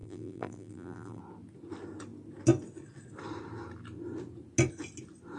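A metal spoon clinking against a glass plate three times as food is scooped up, the second and third clinks the loudest, with soft chewing in between.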